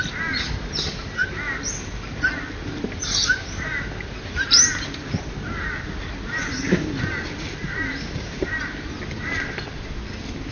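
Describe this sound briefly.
Birds calling, many short high calls repeated over and over.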